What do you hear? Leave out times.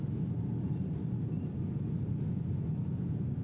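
Factory machinery running.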